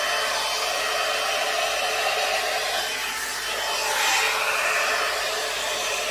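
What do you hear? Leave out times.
One-step hot-air brush hair dryer running steadily, a continuous rush of air with a steady hum, on its high setting, which is loud.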